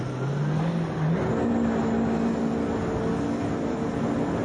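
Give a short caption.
Jet ski engine running under throttle.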